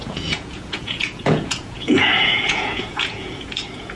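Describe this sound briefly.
Close-miked chewing and lip-smacking on sauce-covered spicy chicken wings, with many short wet mouth clicks.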